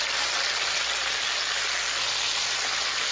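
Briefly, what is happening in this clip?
Cornish hens frying in butter in an enameled cast-iron Dutch oven, a steady sizzle as the skin browns.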